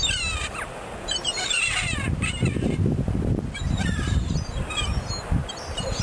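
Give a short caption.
A flock of gulls calling.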